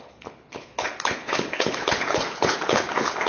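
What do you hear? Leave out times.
A small audience clapping after a poem.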